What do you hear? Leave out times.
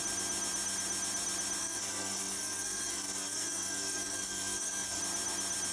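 A steady high whine and hum over a layer of hiss, held without change throughout, like a turbine engine or an electrical whine on the audio feed.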